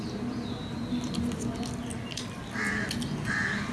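A man chewing a mouthful of luchi, with small mouth clicks and smacks. Twice in the second half, a bird gives a harsh call.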